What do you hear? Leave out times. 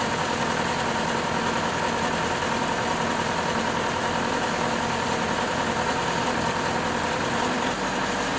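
Bobcat S550 skid steer's Kubota 2.6-litre four-cylinder turbo diesel running steadily at idle, with a steady whine over the engine note.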